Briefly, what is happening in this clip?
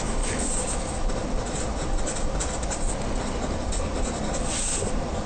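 Arrtx marker's fine nib scratching and dabbing faintly on sketchbook paper in many short strokes as small stamens are drawn into the flowers.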